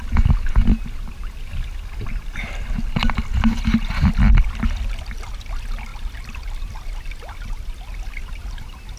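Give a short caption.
Water trickling and lapping along the hull of a Wayfarer sailing dinghy moving slowly through calm water, with a few sharp knocks.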